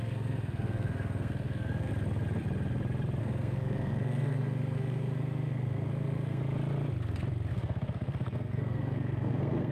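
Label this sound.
motorcycle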